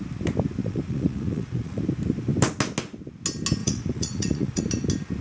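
A hammer tapping steel E-I transformer core laminations into place: a quick run of light, ringing metallic taps starting about two and a half seconds in, over a steady low hum.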